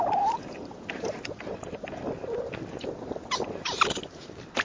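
A brief muffled vocal sound at the start, then faint water sloshing against a kayak, with scattered small knocks and clicks from the hull and fishing tackle.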